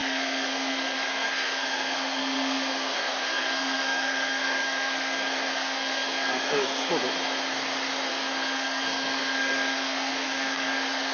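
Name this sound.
hot air gun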